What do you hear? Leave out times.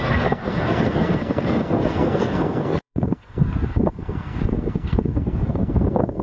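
Twin-engine jet airliner climbing out and passing overhead just after takeoff, its engines running loud.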